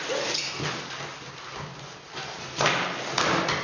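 Knife cutting along the packing tape of a cardboard shipping box, and a cardboard flap being pulled open: scraping, tearing cardboard noise with a few knocks, loudest about three seconds in.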